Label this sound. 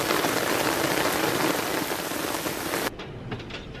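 rain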